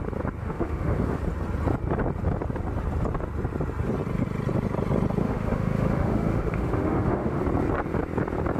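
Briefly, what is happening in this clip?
Bajaj Pulsar NS200's single-cylinder engine running through an aftermarket custom exhaust on the move, with a deep, bassy note. Its pitch rises and falls several times with the throttle.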